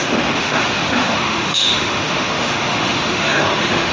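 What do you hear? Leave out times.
Food-court background noise: a steady haze of distant voices and clatter.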